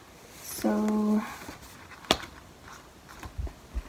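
A woman's short, steady hummed "mm" about a second in, then a single sharp click a little past halfway, over quiet room tone.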